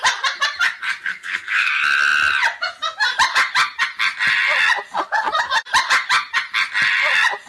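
Loud, hearty laughter, coming in quick repeated pulses.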